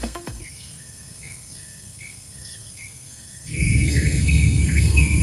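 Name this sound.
birds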